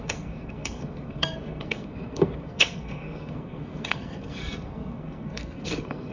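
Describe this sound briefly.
Close-miked eating: a person chewing, with irregular sharp mouth clicks and smacks, a few louder ones scattered through, over a steady low hum.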